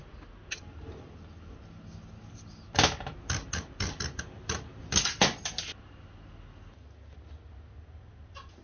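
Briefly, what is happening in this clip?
Hammer blows on metal parts of an old drill press being taken apart or straightened. There is a quick cluster of strikes.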